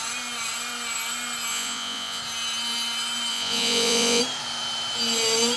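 Dremel rotary tool spinning a small wire wheel against a rusty iron axe head, brushing off rust. A faint, steady high whine that swells briefly about four seconds in and again near the end, as the wheel bites harder.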